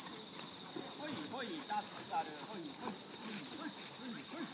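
Crickets giving a continuous, steady high-pitched trill, with faint voices underneath.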